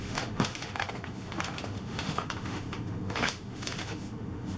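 A Chick-fil-A paper sandwich bag rustling and crinkling as it is pulled open and the chicken sandwich taken out, in irregular crackles, with the loudest crumple about three and a half seconds in.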